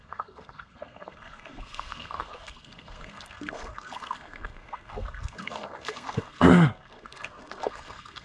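Kayak paddle strokes in calm water: soft dips, splashes and drips against the hull. About six and a half seconds in comes a brief, loud vocal noise close to the microphone.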